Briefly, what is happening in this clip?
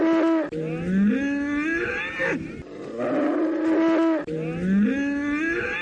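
Bull bellowing over and over.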